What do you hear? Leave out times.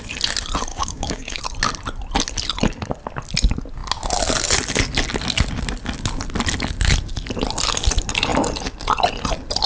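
Close-miked biting and chewing of grilled daechang (beef large intestine): a dense run of crisp crunches and crackles mixed with wet chewing.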